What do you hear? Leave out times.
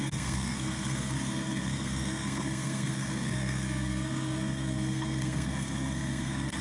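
Engine of a Vermeer mini skid steer running steadily while it drives a hydraulic screw-cone log splitter boring into logs.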